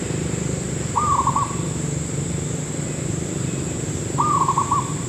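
Zebra dove cooing twice, about three seconds apart: each call a quick upward note run into a short string of rolling coos.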